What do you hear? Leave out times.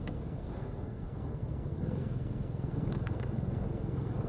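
Motorcycle engine running steadily while riding, with wind rushing over the microphone.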